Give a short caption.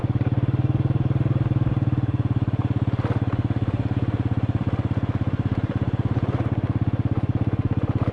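Motorcycle engine running steadily under way, its note dipping briefly several times as the throttle eases and picks up again.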